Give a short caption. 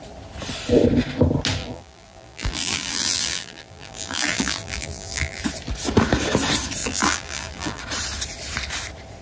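Cardboard box, paper leaflet and plastic tool case being handled.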